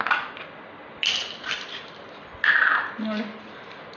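Metal parts of a stainless steel chakli press, its small steel shaping discs among them, clicking and clinking together as they are handled. There are a few separate sharp clinks, and the one near the end rings briefly.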